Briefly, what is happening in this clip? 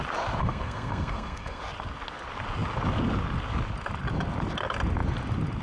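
Mountain bike descending a rocky dirt trail at speed: wind rushing over the microphone, tyres crunching on dirt and loose stones, and the bike rattling and clicking over bumps.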